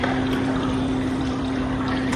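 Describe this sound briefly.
Steady low electrical hum and faint hiss of room tone.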